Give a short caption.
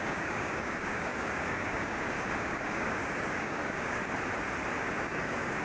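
Whitewater river rapids rushing steadily over rock ledges.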